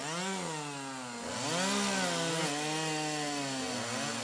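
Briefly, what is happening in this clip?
Small knife sawing through packing tape and cardboard on a shipping box, making a continuous buzzing squeal whose pitch rises and falls with the knife strokes.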